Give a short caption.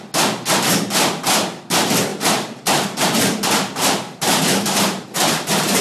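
Galvanized metal trash cans played as drums by a group, a fast, steady rhythm of strikes that keeps going throughout.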